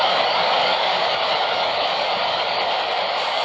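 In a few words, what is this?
freight train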